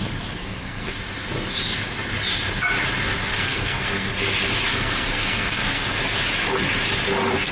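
A small metal spoon stirring and scraping chopped chicken and tomato in a miniature steel pot, with occasional clicks against the pot over a faint sizzle of the food cooking.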